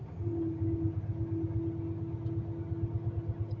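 Truck's diesel engine running, heard inside the cab as the truck rolls slowly, with a steady whine that sets in about half a second in.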